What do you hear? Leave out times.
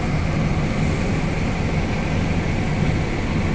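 Steady low diesel engine drone heard from inside a Valtra N143 tractor's cab, with a Hitachi Zaxis 210 LC excavator working alongside.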